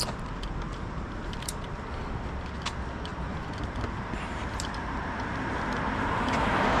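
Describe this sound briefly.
A car drives by on the street.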